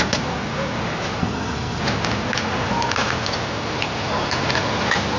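An egg tapped sharply four times in quick succession against a hard edge to crack its shell, followed by a few fainter, scattered clicks.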